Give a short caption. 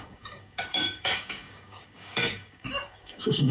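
A metal spoon and dishes clinking and knocking now and then as a meal is eaten.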